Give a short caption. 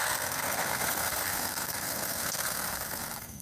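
Sand-roasted chickpeas pouring off a bamboo winnowing tray into a bowl.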